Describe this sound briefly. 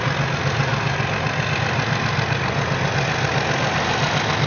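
Diesel locomotive A.9107, an MLW MX627 diesel-electric, running steadily under load as it slowly hauls a heavy loaded oil block train away from a stand.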